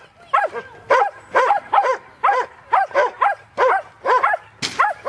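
A dog barking over and over in a steady run, about two to three short barks a second, with a single sharp knock about five seconds in.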